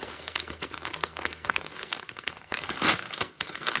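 Yellow padded paper envelope crinkling and crackling as hands grip and work it open, with a louder rip about three seconds in.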